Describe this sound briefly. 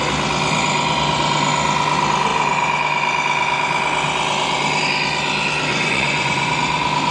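Tamiya MAN 6x6 RC truck running, its diesel-engine sound steady with a constant high whine over it as the truck drives past and away.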